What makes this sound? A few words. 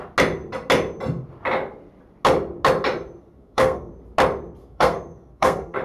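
hammer on anvil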